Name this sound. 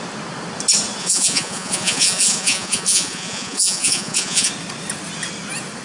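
animal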